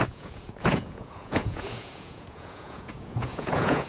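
Plastic polytunnel cover being pulled and dragged off its metal hoop frame, rustling and crackling. A loud rush of rustling comes at the start, two sharp snaps follow about one and one-and-a-half seconds in, and more rustling comes near the end.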